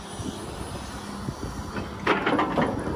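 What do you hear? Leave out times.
Kobelco SK250 crawler excavator's diesel engine running with a steady low hum.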